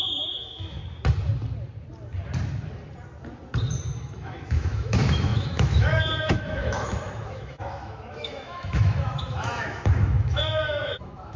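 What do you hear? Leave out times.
Indoor volleyball play in a large gym: repeated sharp smacks of the ball being hit and striking the hardwood floor, with short high squeaks of shoes on the court and players calling out now and then.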